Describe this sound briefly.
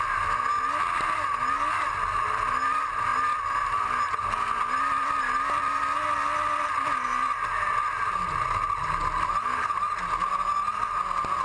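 Onboard sound of an autocross race car driven flat out on dirt: the engine's revs rise and fall again and again through gear changes and corners, over a steady high whine.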